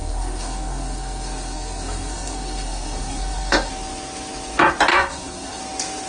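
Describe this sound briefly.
A cooking spoon knocking and scraping against a pan as onions are stirred in butter: scattered sharp clinks.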